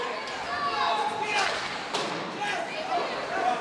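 Ice hockey game sounds in a rink: several voices calling and chattering at once, with a few sharp knocks from play on the ice.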